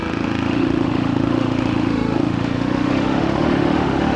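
Arctic Cat ATV engine running steadily under load as the quad pushes through deep mud, its pitch rising a little about half a second in and then holding.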